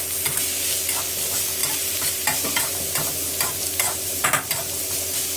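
Metal spatula scraping and clacking against a metal wok while stir-frying water spinach and pork belly, over a steady sizzle of frying. The strokes come irregularly, several a second, with one louder clack about four seconds in.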